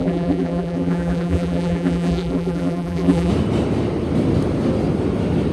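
An R160B subway car with Siemens propulsion, heard from inside the car while it runs along the track: a steady low rumble of wheels on rail and running gear.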